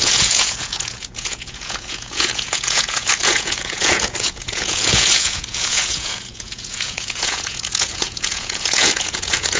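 Foil trading-card pack wrappers crinkling and crumpling in repeated bursts as packs are ripped open and handled.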